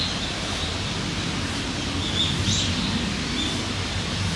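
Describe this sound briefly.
Steady low background noise with small birds chirping in short clusters.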